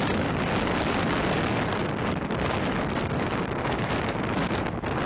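Strong wind blowing across the microphone: a loud, steady rush of noise that dips slightly now and then.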